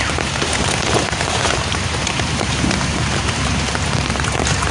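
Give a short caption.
Steady drizzle falling on wet ground and foliage, with many individual drops ticking sharply throughout, over a low steady rumble.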